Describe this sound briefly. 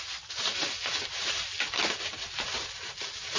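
Bubble wrap being picked at and peeled off a boxed eyeshadow palette.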